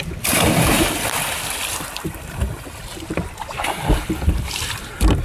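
A splash as a diver hits the lake water headfirst, the splashing dying away over about a second. Water sloshing follows, then low thumps against the boat's side as a swimmer climbs back aboard.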